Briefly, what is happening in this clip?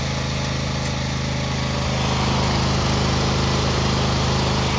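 Craftsman riding lawn tractor's engine running steadily under load while towing a land plane, with gravel crunching under the wheels and the plane.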